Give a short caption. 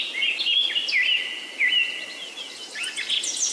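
Many birds singing with chirps and high buzzing insect trills over a faint steady hiss.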